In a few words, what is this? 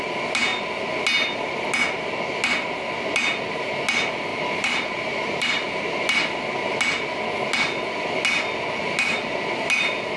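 hammer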